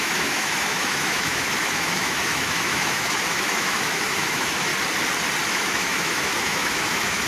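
Storm runoff water cascading down a flight of concrete steps in a series of small falls, a steady rushing splash.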